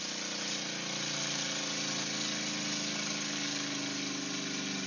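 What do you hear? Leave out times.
Car engine revving hard through a long burnout, with the tyres spinning and smoking on wet ground.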